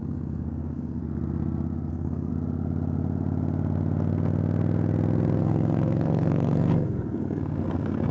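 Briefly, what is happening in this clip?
Kawasaki Vulcan motorcycle's V-twin engine running under way, its pitch climbing as it accelerates.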